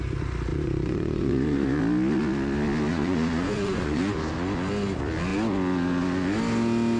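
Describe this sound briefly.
Yamaha YZ250F four-stroke single-cylinder engine heard onboard while riding, its pitch climbing and dropping back again and again as the rider works the throttle and gears.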